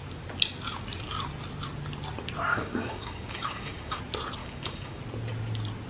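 Close-miked chewing of crispy french fries: soft, irregular crunches and mouth clicks, with one sharper crunch about half a second in.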